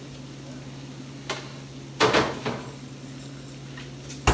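Refrigerator door and bowl handling: a few knocks and a short clatter about two seconds in, then a dull thump near the end as the door shuts, over a steady low hum.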